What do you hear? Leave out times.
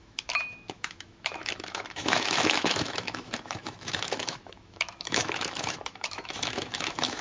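A clear plastic bag crinkling in bursts as a hand rummages through dried soapnut (reetha) shells, with light clicks of the brittle shells being dropped one by one into a glass bowl.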